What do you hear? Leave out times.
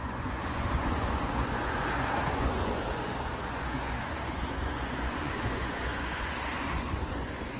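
Electric commuter train running along an elevated viaduct, mixed with road traffic and a low rumble of wind on the microphone.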